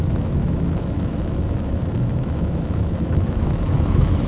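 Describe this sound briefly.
Street traffic: cars and motor scooters passing close by, giving a steady low rumble of engines and tyres.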